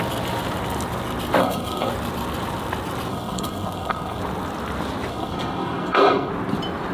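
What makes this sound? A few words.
pot lid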